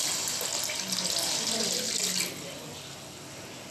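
Water being poured into a pan of thick gram-flour gravy to thin it: a splashing trickle for about two and a half seconds that then dies away.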